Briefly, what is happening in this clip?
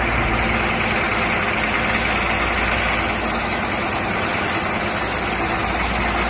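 Caterpillar 12G motor grader's diesel engine idling steadily, low and even.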